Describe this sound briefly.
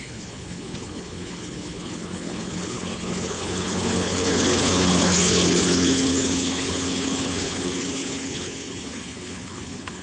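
A motor vehicle passing by.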